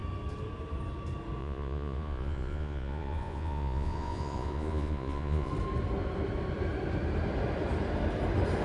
Soundscapes > Indoors
Train Whirring
The sound on an MRT (Mass Rapid Transit) Train in Singapore